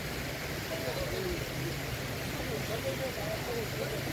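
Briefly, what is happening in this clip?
A jeep's engine idling with a steady low hum under the constant rush of a fast mountain river, with indistinct voices of a crowd.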